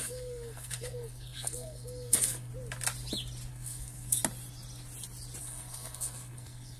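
A dove cooing in short, slightly falling notes repeated over and over. A few sharp knocks from a plastic plant pot being handled over potting mix, the loudest about two seconds in.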